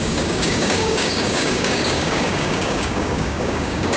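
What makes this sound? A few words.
freight train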